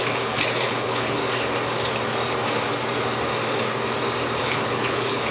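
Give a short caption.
Steady low machine hum, with scattered light clicks of a dachshund's claws on a tile floor as it moves about and noses a toy.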